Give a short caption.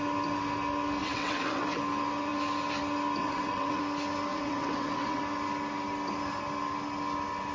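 Okamoto PSG63DX surface grinder running.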